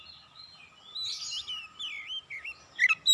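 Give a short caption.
Oriental magpie-robin singing.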